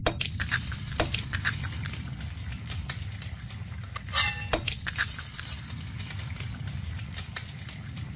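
Eggs frying in a metal frying pan: a crackling sizzle with metallic clinks against the pan, and one short ringing clink about four and a half seconds in.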